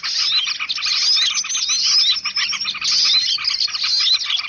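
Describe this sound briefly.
Dense, continuous chorus of many small songbirds chirping and calling over one another, loud and unbroken: a 'ribut' (agitated, noisy) bird-lure recording of the kind played to draw wild small birds in.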